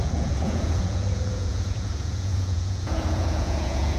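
Steady droning chorus of periodical 17-year cicadas, with a low steady rumble underneath. Part of the hiss drops away about three seconds in.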